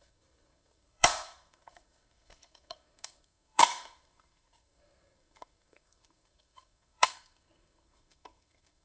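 Plastic snap-fit tabs of a UE Roll speaker's casing clicking loose as the two halves are pried apart with a butter knife: three loud sharp snaps, about one, four and seven seconds in, with smaller clicks between.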